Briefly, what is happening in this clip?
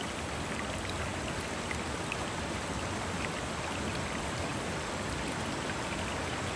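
Mountain river rushing over boulders in a small cascade: a steady, even water noise with scattered small splashes and droplet ticks.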